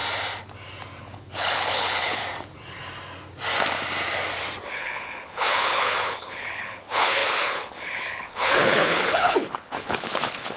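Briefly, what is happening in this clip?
A person inflating an inflatable sleeping pad by mouth.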